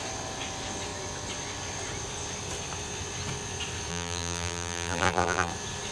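Insects droning outdoors, a steady high-pitched buzz that does not change. There is a brief short noise about five seconds in.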